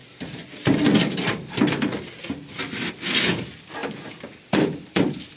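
Plywood panel scraping and knocking against the aluminum hull of a jon boat as it is fitted into place against the transom: a run of irregular scrapes, then two sharper knocks near the end.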